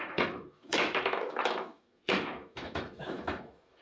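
Table football in play: sharp knocks of the ball against the plastic figures and table walls, with clacking of the rods, in three quick flurries, the loudest just after two seconds in.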